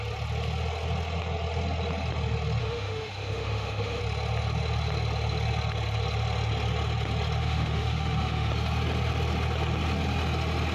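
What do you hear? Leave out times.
Sonalika DI-50 RX tractor's diesel engine running steadily under load while pulling a rotary tiller, growing gradually louder as it draws near.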